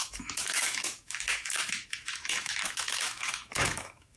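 Small package wrapping crinkling and rustling in the hands as it is unwrapped to get at a chip inside. It is a quick, irregular run of crackles that thins out near the end.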